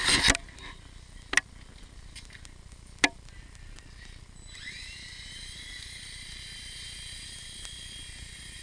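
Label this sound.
RC helicopter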